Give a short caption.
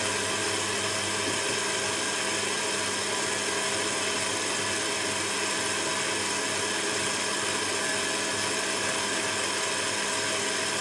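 Electric stand mixer running at a steady speed, its beater creaming margarine batter in a stainless steel bowl: a constant motor hum and whine that does not change.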